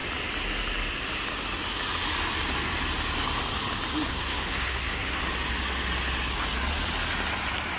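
Cars driving one after another through standing floodwater, their tyres hissing and spraying water, over the steady noise of heavy rain, with a low rumble underneath.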